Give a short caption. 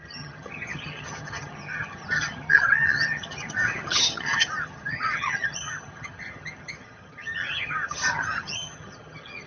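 Chirps and short calls from several birds of a mixed flock, coming and going throughout.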